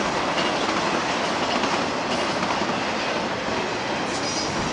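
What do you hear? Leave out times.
Double-stack intermodal container cars of a freight train rolling past.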